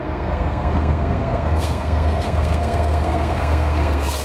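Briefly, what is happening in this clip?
Colas Rail Class 67 diesel locomotives, EMD V12 two-stroke engines, passing with a short train of coaches.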